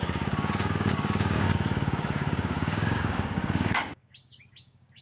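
Motorcycle engine running steadily at low speed, cutting off suddenly about three and a half seconds in. A small bird then chirps repeatedly in short, falling notes.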